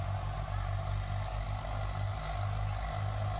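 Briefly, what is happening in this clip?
Swaraj 735 diesel tractor engines running steadily, a loud low drone, while towing a tractor stuck in wet sand. Voices of people can be heard underneath.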